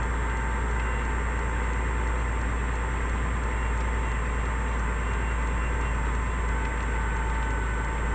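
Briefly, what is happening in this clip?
Kenworth truck driving on a dirt road: a steady low rumble of engine and road noise with a thin constant high whine over it.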